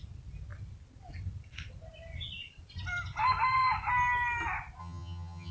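A rooster crowing once, a pitched call of about a second and a half starting midway, over a steady low rumble and scattered short bird chirps.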